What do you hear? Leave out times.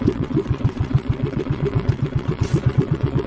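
Small inboard engine of a motorized outrigger boat (bangka) running steadily under way, a rapid even chugging.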